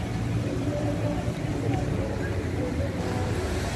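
Outdoor city ambience: a steady low rumble with indistinct voices of people around.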